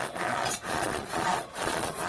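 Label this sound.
crosscut saw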